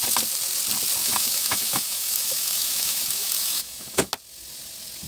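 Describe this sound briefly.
Vegetables stir-frying in a hot pan: a steady sizzle with frequent clicks and scrapes of a plastic spoon stirring against the pan, and a few louder knocks.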